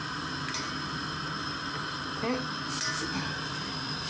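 Water boiling in a stainless steel pot with a crab in it, a steady faint bubbling hiss. A few light clicks and knocks of the pot break through, the sharpest near the end.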